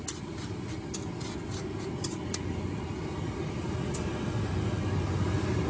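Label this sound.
stall ambience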